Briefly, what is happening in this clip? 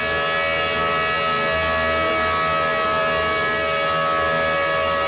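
Loud, steady drone of several horns sounding together, unbroken.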